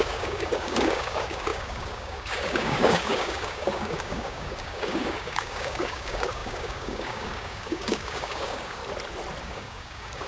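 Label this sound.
water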